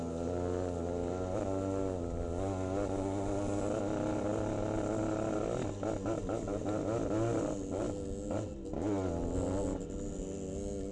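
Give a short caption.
Yamaha RX-series two-stroke single-cylinder motorcycle engine under way, its pitch rising and falling as the throttle is opened and closed on a rough dirt trail.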